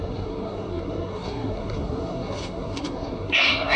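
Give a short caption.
Indian ringneck parakeet giving short calls, mostly in pairs.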